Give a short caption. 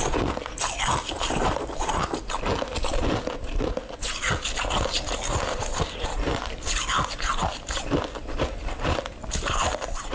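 A person biting and chewing chunks of white crushed ice: a dense, irregular run of sharp, loud crunches.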